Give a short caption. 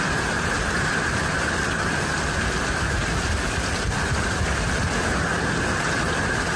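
Steady downpour of heavy rain, with low rumbles of thunder now and then.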